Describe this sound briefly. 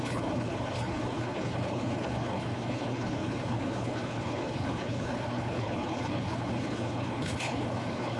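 Steady hum and fan hiss of the electric cooker under the pot, with a few faint clicks and clinks scattered through.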